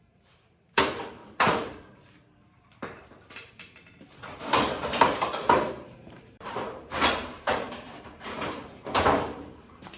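Steel frame parts being struck and shifted: two sharp metallic clanks about half a second in, then from midway a run of repeated clanking and scraping strokes, roughly one or two a second.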